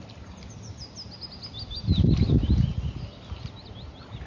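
A small songbird sings a quick run of high chirps that falls steadily in pitch over about three seconds. About two seconds in, a gust of wind buffets the microphone with a loud low rumble.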